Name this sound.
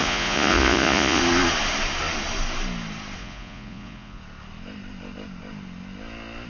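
dirt bike engine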